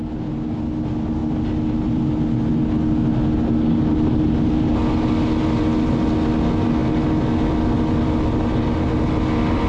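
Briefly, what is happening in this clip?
Small skiff's outboard motor running at speed.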